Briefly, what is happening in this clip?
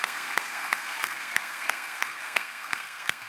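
Audience applauding, a dense patter of many hands.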